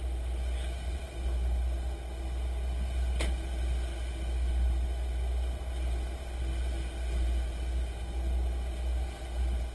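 Sportfishing boat's engines running steadily under way, a deep rumble with a steady hum, while wind buffets the microphone. A single sharp knock about three seconds in.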